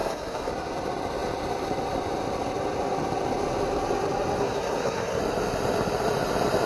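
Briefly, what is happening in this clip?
Firework fountain (Vulkan) burning on the ground, a steady spray hiss that comes in at once and grows slowly louder as the fountain builds.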